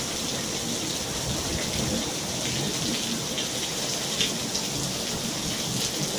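Heavy rain falling steadily on a tiled patio, lawn and pool: an even hiss with a few sharper drop hits.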